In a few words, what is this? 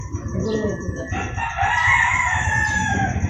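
rooster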